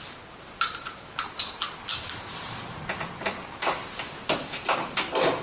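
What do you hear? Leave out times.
Irregular small metallic clicks and taps of a screwdriver working the Phillips screws that hold an ATV's plastic fuel tap (petcock) in place.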